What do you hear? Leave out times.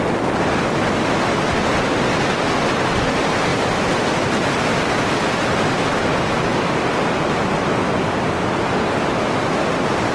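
Ocean surf crashing and rushing in a steady wash of water noise.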